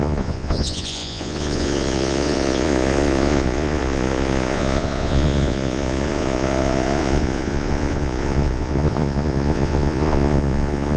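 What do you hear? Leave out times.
Go-kart driving laps, its motor sound rising in pitch as it speeds up along each straight and dropping back for the turns, several times over, over a steady rumble and rattle of the kart.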